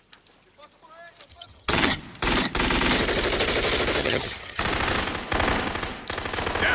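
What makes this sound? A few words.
gunfire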